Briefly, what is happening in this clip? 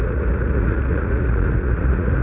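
Loud, steady wind rushing over an action camera's microphone as a tandem paraglider flies through the air.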